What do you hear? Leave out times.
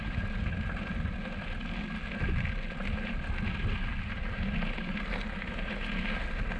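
Bicycle ridden over a rough, stony sand track: steady crackling and rattling of tyres and bike over stones, with a low buffeting rumble and a thin steady high tone.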